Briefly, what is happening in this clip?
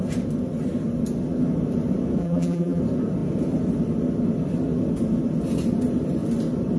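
Steady low mechanical roar that runs on without change, with a few faint clicks scattered through it.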